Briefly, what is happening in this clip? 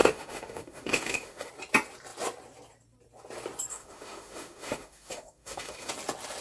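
Small metal hand tools and their packaging being handled: scattered light clinks and rustling.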